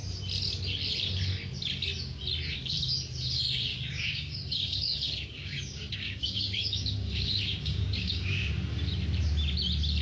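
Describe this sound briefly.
Caged calandra lark singing a long, unbroken run of rapid, varied chirps and trills, note after note with barely a pause.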